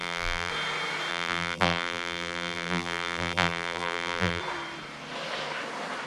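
Electric floor cleaner running with a steady hum and hiss, with a few sharp knocks between one and a half and four and a half seconds in.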